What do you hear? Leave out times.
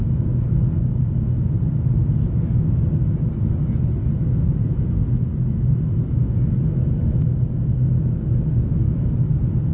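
Steady cabin noise of a Boeing 737-800 on approach, heard inside the cabin over the wing: the CFM56 engines and the airflow make an even, low rumble with faint steady tones above it.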